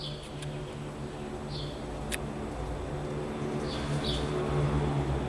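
A steady low hum, growing a little louder towards the end, with a few short, high bird chirps over it and a single sharp click about two and a half seconds in.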